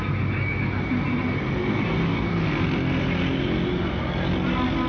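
Steady low mechanical rumble.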